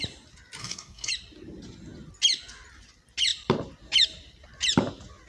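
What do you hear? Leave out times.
Birds calling over and over.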